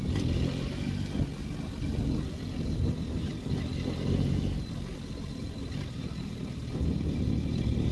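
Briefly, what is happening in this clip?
Yamaha MT-09's inline three-cylinder engine pulling under acceleration, its pitch climbing several times through the gears.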